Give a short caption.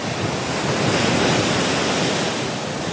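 Heavy ocean surf breaking among rocks and sea stacks: a steady rushing that swells and ebbs, with wind. A short pitched sound.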